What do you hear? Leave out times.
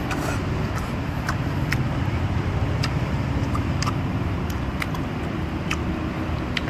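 Steady road-traffic rumble.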